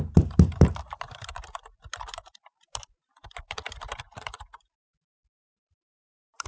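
Rapid knocking on a door, about five loud knocks within the first second, followed by fainter irregular clicking that stops for about two seconds and starts again near the end.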